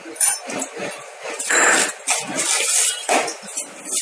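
A few clinks and knocks of dishes against a mixing bowl, the loudest about one and a half seconds in, with soft rustling as hands start mixing chopped fenugreek leaves and flour for paratha dough.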